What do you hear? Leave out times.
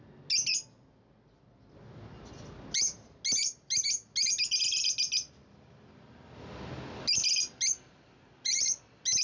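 Caged lovebirds calling.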